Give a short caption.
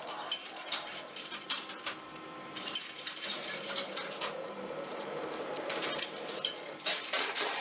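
Metal coins clinking and clattering inside a coin pusher arcade machine as coins drop onto the playfield and the pusher shelf slides.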